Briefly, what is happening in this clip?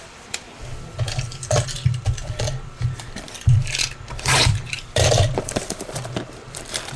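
Hands opening and handling a sealed box of trading cards: wrapper tearing and crinkling, cardboard rubbing and scraping, with irregular sharp clicks and knocks.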